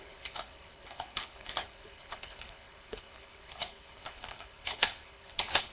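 Typing on a computer keyboard: light keystroke clicks at an irregular pace, with short gaps between bursts, as a line of text is entered.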